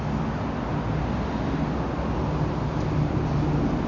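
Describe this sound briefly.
Steady road traffic noise from cars driving along a wide multi-lane city road.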